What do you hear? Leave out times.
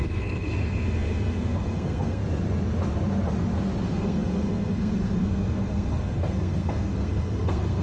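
Hitachi Rock ETR 521 double-deck electric multiple unit departing and running past on the adjacent track, a steady loud rumble of wheels and running gear.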